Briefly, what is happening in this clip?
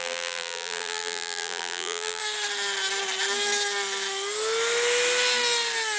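Dremel rotary tool running at high speed and grinding the rock base off a coral frag. Its whine sags in pitch each time the bit bites into the rock and picks up again as it frees.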